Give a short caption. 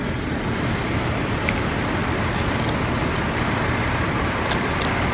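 Steady low rumble of several fire trucks' diesel engines running, with a few faint clicks.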